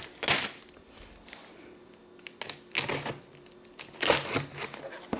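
Packing tape on a cardboard box being cut open, in a few short strokes; the loudest comes about four seconds in, with faint ticks between.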